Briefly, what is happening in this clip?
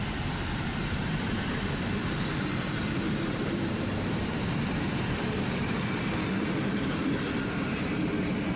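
PKP Intercity passenger coaches rolling past at close range.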